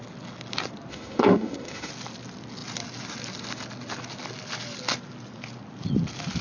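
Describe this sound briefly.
Plastic bubble wrap crinkling and tearing as it is cut open and pulled off a folding knife.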